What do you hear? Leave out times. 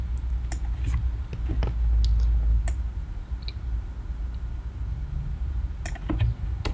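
Irregular light clicks of computer keyboard keys and a mouse.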